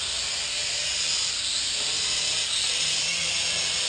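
Small quadcopter drone flying close by, its electric motors and propellers giving a steady whirring hiss, with a low hum joining about three seconds in.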